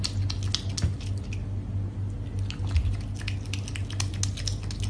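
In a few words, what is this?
pet eating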